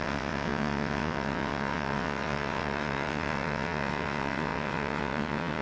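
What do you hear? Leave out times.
British Rail Class 56 diesel locomotive's Ruston-Paxman V16 engine running loud and steady as the locomotive moves past and away.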